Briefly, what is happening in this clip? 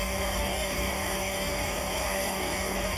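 Small propeller airplane's piston engine and propeller droning steadily in level cruise, over a constant rush of air.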